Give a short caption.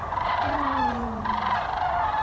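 A large flock of sandhill cranes calling in flight overhead: many overlapping calls without a break.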